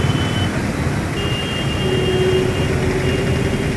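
Steady street traffic noise from a busy road, engines running, with a faint high tone held through much of it.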